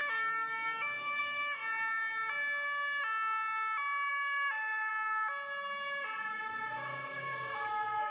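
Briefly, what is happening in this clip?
Fire engines' German two-tone sirens (Martinshorn), alternating steadily between a low and a high note.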